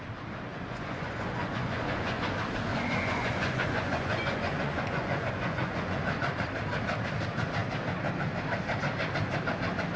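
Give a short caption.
Melbourne tram running on its rails.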